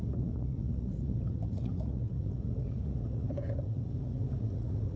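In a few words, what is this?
motor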